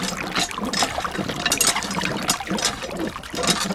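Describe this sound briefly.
Thin stream of water from a miniature hand pump's spout pouring and splashing continuously into a shallow plastic dish of water.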